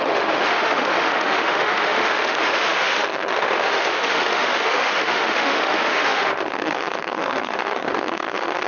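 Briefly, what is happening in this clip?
Steady rush of wind over the camera microphone during paraglider flight.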